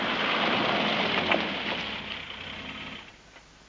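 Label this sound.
shotgun shells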